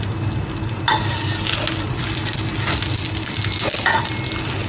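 Egg omelette sizzling and crackling as it fries in a nonstick pan, with a metal spoon clicking and scraping against the egg and pan as it is shaped. A sharp click stands out about a second in.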